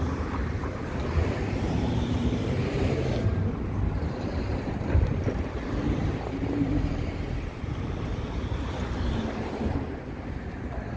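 Wind rushing over the microphone with a low road rumble, heard from an electric motorcycle on the move.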